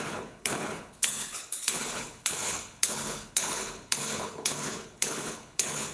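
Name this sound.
knocking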